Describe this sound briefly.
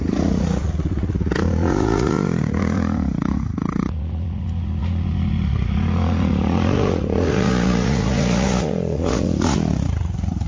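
Sport ATV engines revving hard and easing off again and again in surges as the quads climb a loose dirt hill, with dirt and stones scraping and clattering under the tyres.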